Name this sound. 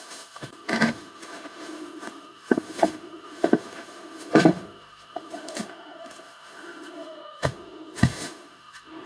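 tearing plants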